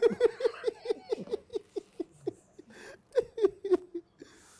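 A man laughing: a long, fast run of 'ha' pulses, about six a second, that trails off after about four seconds.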